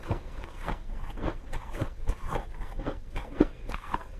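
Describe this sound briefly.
Close-miked chewing and crunching of crushed ice, a quick irregular run of crisp crunches.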